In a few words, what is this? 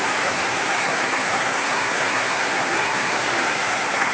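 stream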